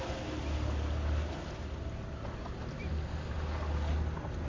Hamburg, Deutschland - Pontoon and tourist boat
On the pontoon. Landungsbrücken near the Elbphilharmonie. Some tourist boats berthing. At the backyard, sounds of the Hamburg harbor.
Platz der Deutschen Einheit, Hamburg, Germany, 19 April 2019